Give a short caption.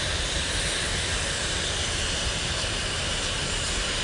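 Freight cars of a BNSF merchandise train rolling past: a steady rumble of steel wheels on the rails.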